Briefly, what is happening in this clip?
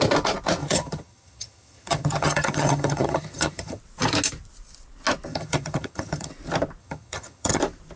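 Hands refitting plastic socket fittings and their cover plates into a caravan's plastic wall trim: irregular clicks, knocks and snaps of plastic parts being pressed into place, with handling rustle between them.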